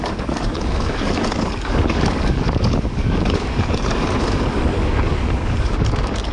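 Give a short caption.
Wind buffeting the microphone and mountain bike tyres rolling over a packed dirt trail on a descent, with many small knocks and rattles from the bike over bumps.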